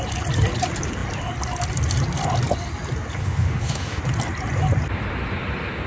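Water trickling from a watering can over a person's hands and pattering onto the ground. The trickling cuts off suddenly about four and a half seconds in, over a low rumble underneath.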